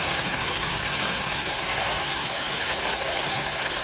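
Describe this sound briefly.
A wooden outhouse burning as a large open fire, a steady rushing noise of flames with no break. A steady low hum runs underneath.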